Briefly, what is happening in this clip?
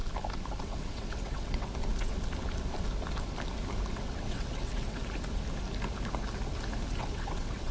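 Badgers and red foxes crunching and chewing peanuts: a steady patter of small crunches and clicks.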